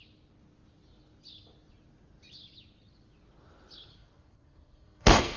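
A few faint bird chirps over quiet outdoor background, then a single loud pistol shot near the end that rings off for about half a second.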